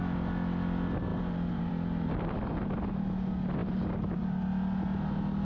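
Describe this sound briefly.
Side-by-side UTV engine running at low speed through sand, heard from the cab.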